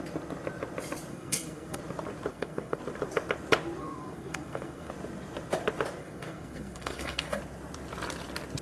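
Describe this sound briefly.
Drink-making clatter at a cafe counter: a long spoon stirring in plastic cups, clicking rapidly against the cup walls.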